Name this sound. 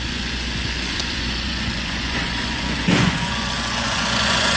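car engine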